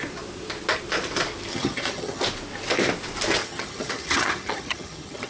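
A few light knocks and rustles at irregular intervals, the loudest about three seconds in: handling noise from the camera as it is moved in close.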